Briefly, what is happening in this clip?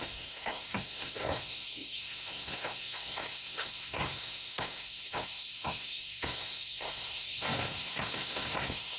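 Steady high-pitched drone of forest insects.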